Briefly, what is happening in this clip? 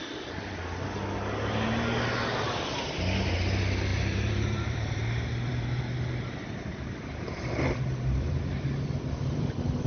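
Truck and vehicle engines running nearby.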